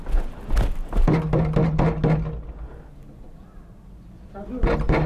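A man coughing in two fits of sharp, voiced coughs, the first about a half to two and a half seconds in and the second near the end.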